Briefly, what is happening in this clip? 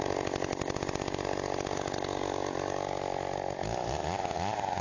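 Chainsaw running after a brief silence, cutting in abruptly.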